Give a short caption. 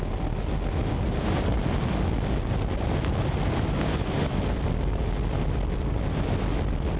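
Vintage Fiat race car at racing speed, heard from inside the open cockpit: the engine running hard under heavy wind buffeting on the microphone.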